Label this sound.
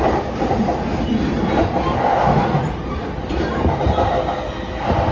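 train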